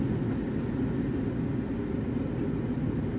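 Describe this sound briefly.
Cabin noise of a moving car: a steady low rumble of engine and tyres.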